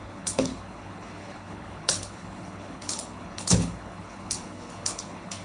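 Fingernails picking and peeling at the wrapping of an LOL Surprise Pets ball: scattered small clicks and crinkles at an uneven pace, the loudest tap about three and a half seconds in, over a steady low hum.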